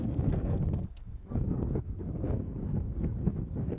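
Rough rustling, scuffling and bumping on a helmet camera's microphone in dry grass just after a bicycle crash, coming in uneven bursts about a second apart.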